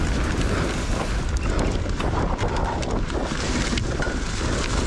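Mountain bike descending a rough trail at race speed: wind buffets the microphone in a heavy rumble while tyres and the bike's chain and frame rattle, with many sharp knocks from about one and a half seconds in.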